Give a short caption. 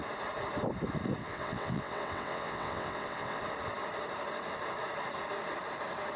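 Spirit-box radio ("noise box") static.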